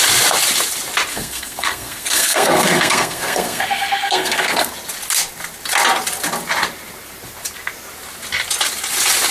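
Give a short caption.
Rubble, old cane and broken plaster being pulled out by hand and dropped into a metal wheelbarrow: irregular knocks and clattering throughout, with a few animal calls mixed in.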